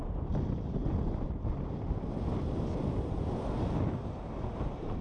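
Wind from a paraglider's flight rushing over the camera microphone: a loud, steady, low rumbling buffet of wind noise.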